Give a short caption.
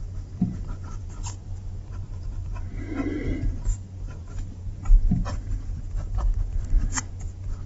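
Fine nib of a PenBBS 456 fountain pen writing words on lined paper, close-miked: faint scratchy strokes and light ticks as letters are formed, over a steady low hum.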